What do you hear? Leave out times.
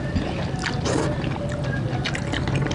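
Close-up eating sounds: irregular crunchy bites and chewing of fried chicken and curry instant noodles, over a steady low hum.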